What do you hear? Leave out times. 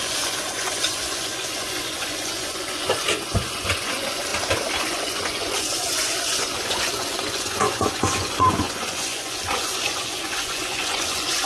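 Kitchen tap running steadily into a stainless steel bowl as small cleaned fish are rinsed by hand.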